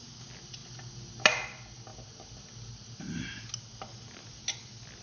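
Sharp metallic clicks and light knocks as the clutch release lever and thrust bearing are worked into a Jaguar E-Type transmission bellhousing by hand. The loudest click comes about one and a half seconds in, with a few lighter ones later.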